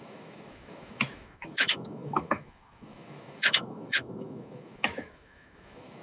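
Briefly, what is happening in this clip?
Computer keyboard keystrokes: a handful of sharp, scattered clicks, some in quick pairs, with pauses between.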